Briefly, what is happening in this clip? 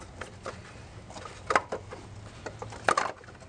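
Fuel filter housing lid on a 5.9 Cummins diesel being screwed down by a gloved hand: irregular scraping, rubbing and clicking as the lid is threaded on and snugged.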